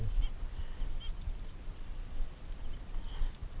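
Handheld metal-detecting pinpointer probing a hole in turf, giving a few brief faint beeps as it closes in on a buried target, over a low rumble.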